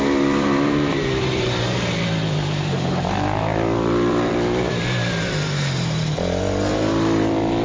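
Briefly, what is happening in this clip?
Pit bike engine heard onboard while lapping a tight track.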